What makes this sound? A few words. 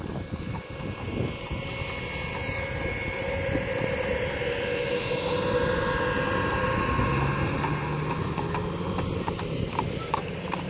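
horse hooves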